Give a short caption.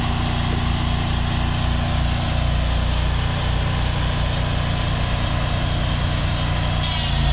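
Engine of a portable band sawmill running steadily.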